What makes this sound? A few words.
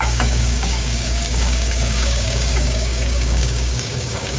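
frying onions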